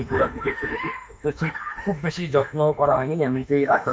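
A man talking steadily, with a chicken calling in the background.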